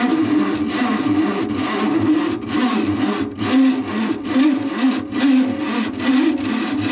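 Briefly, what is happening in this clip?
Powered drain auger running steadily with a constant rattle, clearing a kitchen sink drain line clogged with grease.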